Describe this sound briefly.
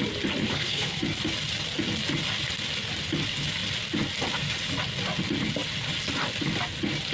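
Sliced garlic, shallots, onion, chilies and ginger sizzling in hot oil in a pan as a steady hiss, with frequent irregular scrapes and knocks of a spatula stirring them. They are being sautéed until fragrant and wilted.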